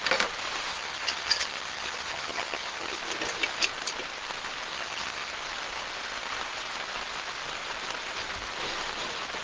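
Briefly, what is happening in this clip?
Heavy rain falling steadily on a tent, heard from inside, with a few scattered sharp clicks and taps.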